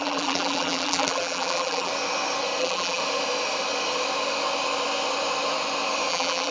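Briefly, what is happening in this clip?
Libra hot-air popcorn maker's blower running steadily, with scattered sharp pops and ticks from the last kernels popping and landing in the steel bowl.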